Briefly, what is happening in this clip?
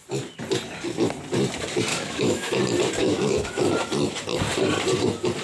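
Several piglets grunting and squealing over one another in rapid, continuous calls.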